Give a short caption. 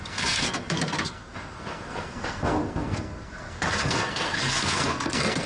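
Scrap metal being pulled out of a pickup truck's bed and thrown down, making a run of irregular clanks, bangs and scrapes.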